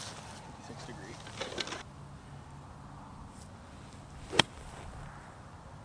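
A golf club striking the ball on a short pitch shot: one sharp click about four and a half seconds in.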